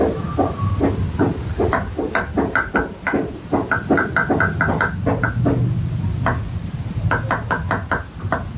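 Cleaver chopping garlic on a round wooden chopping board: a run of sharp knocks, several a second, coming faster in bursts.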